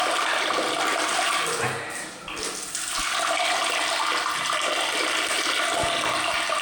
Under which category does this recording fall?
Sound effects > Natural elements and explosions